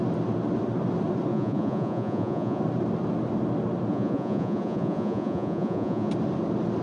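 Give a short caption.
Steady road and engine noise inside a car cruising at highway speed: an even, low rumble of tyres and wind that does not change.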